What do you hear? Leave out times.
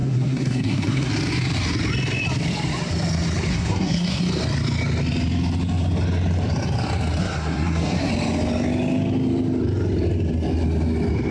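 A procession of motorcycles riding slowly past one after another, their engines running with a low drone whose pitch rises and falls as each bike goes by.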